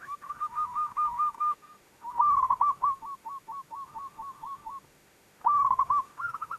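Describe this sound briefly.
Zebra dove (perkutut) cooing.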